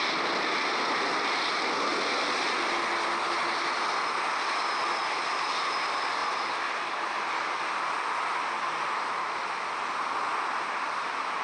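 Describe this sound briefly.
Jet engines of a Boeing 737 airliner running during its landing roll-out just after touchdown.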